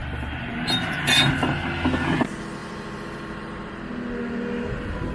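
Heavy diesel engine running, with a few short hissing bursts partway through; near the middle the sound drops abruptly to a quieter steady engine hum.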